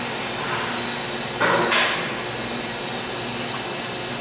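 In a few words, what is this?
press brake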